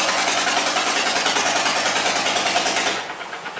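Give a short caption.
Wooden riverboat's diesel engine running hard with a rapid, even pulsing beat, driving the boat against a strong current through a sluice gate.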